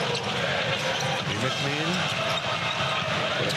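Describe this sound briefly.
A basketball being dribbled on a hardwood court under steady arena crowd noise, with short squeaks from players' shoes.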